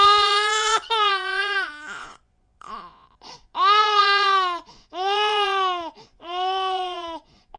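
A baby crying in about five wails, each around a second long, with a short pause near the middle.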